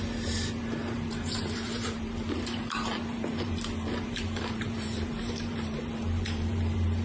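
Crunching and chewing of crisp green mango slices coated in chili seasoning, with scattered sharp crunches, the loudest about two and a half seconds in, over a steady low hum.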